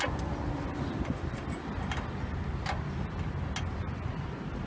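A few sparse, light metallic clicks of hand tools on the car's starter motor terminal nut, over a low steady background noise.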